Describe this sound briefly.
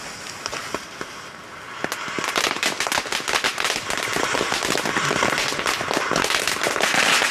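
A firework spraying sparks.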